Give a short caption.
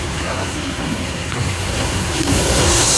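Roadside traffic: motorbike engines running.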